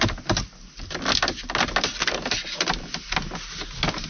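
Plastic dashboard trim around the centre air vents of a BMW X5 F15 creaking in a quick, irregular run of small cracks and clicks as a finger presses on it lightly. It is loose, badly fitted trim that creaks the same way while driving.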